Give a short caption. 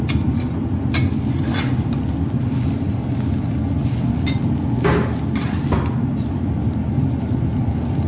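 Clinks, knocks and scrapes of ceramic bowls, spoons and a metal spatula on a steel teppanyaki griddle, over a steady low hum.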